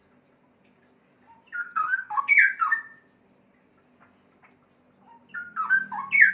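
Male straw-headed bulbul (cucak rowo) singing: two short phrases of loud whistled notes that slide up and down in pitch, one about one and a half seconds in and another near the end.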